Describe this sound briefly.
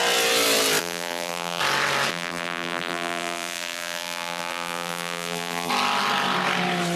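IMSA sports-prototype and GT race cars passing one after another, their engine notes overlapping and sweeping up and down in pitch as each car goes by, with two brief lulls between groups of cars.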